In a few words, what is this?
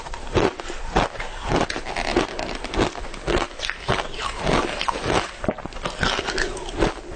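ice chewing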